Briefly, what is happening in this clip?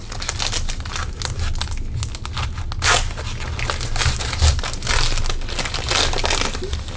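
A basketball trading card pack's wrapper being torn open and crinkled by hand, in a run of sharp crackles.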